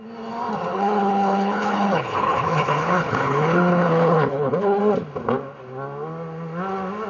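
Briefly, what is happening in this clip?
Rally car engines at full throttle on a gravel stage, the note climbing through each gear and dropping back at every shift.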